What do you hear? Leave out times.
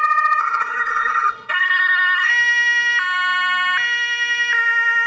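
German fire-service two-tone siren (Martinshorn) alternating steadily between two pitches.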